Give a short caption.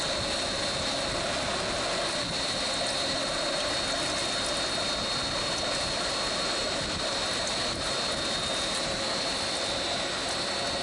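Sealing-strip extrusion line running: loud, steady machine noise with a constant high whine over it.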